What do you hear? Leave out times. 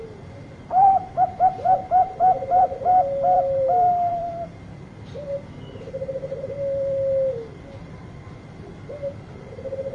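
Zebra doves (Bangkok perkutut) cooing.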